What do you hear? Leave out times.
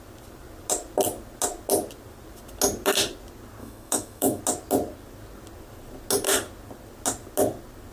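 Front keypad buttons of a Zeta Premier Quatro fire alarm repeater panel being pressed over and over: a long run of short, sharp clicks at irregular spacing, often two or three in quick succession, as the password digits are stepped through to open the installer menu.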